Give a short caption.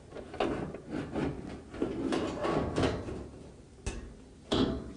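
Metal dryer top panel being lowered onto the cabinet and pressed into place: a series of scrapes, bumps and clunks, with several sharp clicks as its tabs seat.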